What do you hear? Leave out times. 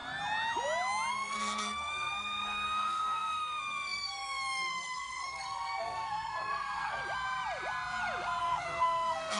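Several emergency-vehicle sirens sounding at once from passing fire trucks and an ambulance: slow rising and falling wails overlap throughout.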